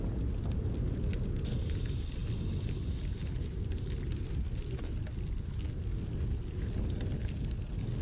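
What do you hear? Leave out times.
Wind buffeting the microphone of a handlebar-mounted camera on a moving bicycle, a steady low rumble mixed with tyre noise on the path and small clicks from bumps.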